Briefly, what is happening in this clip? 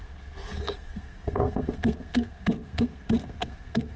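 Stone pestle pounding ginger and garlic in a stone mortar. Scattered light knocks come first.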